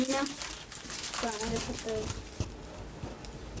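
Small plastic bags of diamond-painting drills crinkling and rustling as they are handled, mostly in the first second, under brief talk.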